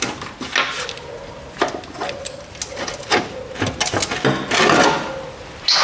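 Knocks, clatters and scrapes of an underbody guard panel being worked loose and pulled off by hand, heaviest about four and a half seconds in, with a sharp scrape about five and a half seconds in.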